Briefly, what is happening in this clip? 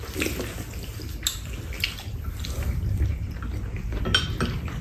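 Spoons and chopsticks lightly clinking and scraping against ceramic bowls during a meal, scattered soft clicks over a low steady hum.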